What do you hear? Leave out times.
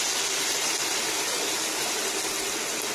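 Batter-coated sukhiyan balls deep-frying in hot oil in a steel kadai, a steady sizzle that slowly dies down after they go in.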